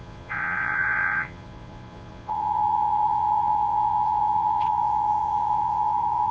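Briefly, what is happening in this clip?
Emergency Alert System test signal played through a portable HD radio's small speaker.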